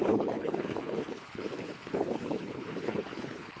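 Wind buffeting the microphone: a low, gusty rumble that rises and falls unevenly.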